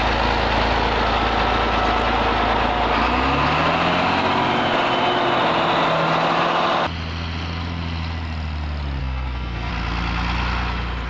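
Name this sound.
tractor engine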